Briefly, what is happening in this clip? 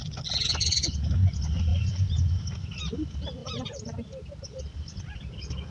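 Birds chirping intermittently in the surrounding trees, many short high calls scattered through, over a low, uneven rumble.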